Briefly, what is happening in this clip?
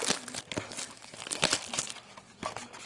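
Hands tearing open a small cardboard Bowman Sterling baseball card box and crinkling the wrapped pack inside: a busy run of irregular crackles and short rips.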